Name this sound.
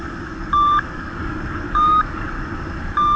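variometer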